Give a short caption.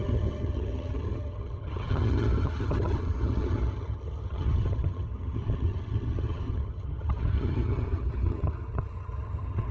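Wind buffeting a helmet- or body-mounted action camera's microphone during a fast descent, with the hiss and scrape of edges carving across packed snow, swelling and easing with each turn, and a few short knocks from bumps.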